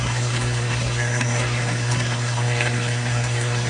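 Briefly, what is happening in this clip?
Saltwater aquarium sump and refugium water flow: steady trickling and pouring of water over a steady low hum, with a few faint scattered ticks.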